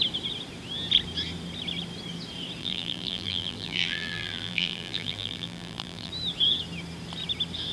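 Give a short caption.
Wild birds chirping and calling over and over in short high notes, with a few calls that sweep down in pitch.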